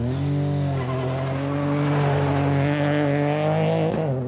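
Rally car engine running hard on a gravel stage: the revs climb sharply at the start and are held high, with a hiss of tyres sliding on loose gravel in the middle, then dip briefly and pick up again near the end.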